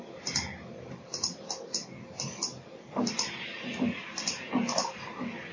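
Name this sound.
computer mouse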